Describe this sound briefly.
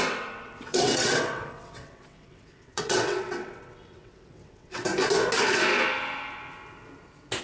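Stainless steel plate, used as a lid, clanking against the rim of a metal wok as it is set and shifted into place.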